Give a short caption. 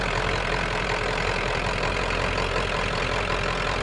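1995 Ford F250's 7.3L Powerstroke turbo-diesel V8 idling steadily.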